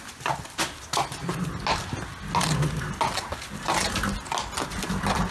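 Horse's hooves clip-clopping on brick paving as it is led at a walk: a steady series of sharp hoof strikes, roughly two a second.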